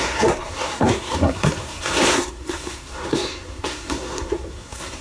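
Fabric dust bag and cardboard gift box being handled: soft rustling of cloth with a few light knocks and taps.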